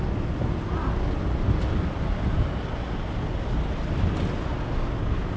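Busy street ambience: a steady low rumble of traffic and general crowd noise, with faint voices here and there.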